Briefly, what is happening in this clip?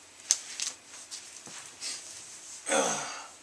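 A few sharp taps and rustles of comic books being handled and set down.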